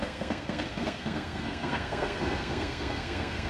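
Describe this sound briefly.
Loaded coal hopper cars of a freight train rolling past: a steady rumble of steel wheels on rail with clickety-clack over the rail joints.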